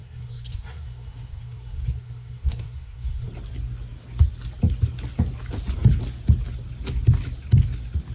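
Hands working paper on a craft table: faint handling in the first half, then a run of about eight light taps and knocks in the second half.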